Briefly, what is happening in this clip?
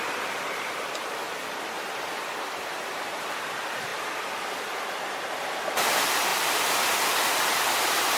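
Rushing creek water running steadily over rapids.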